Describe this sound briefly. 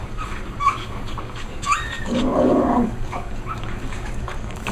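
Japanese Chin dogs vocalising.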